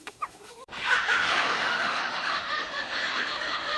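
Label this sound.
laughter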